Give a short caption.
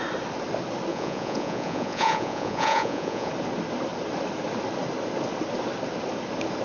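Shallow river water running over stones, a steady rushing.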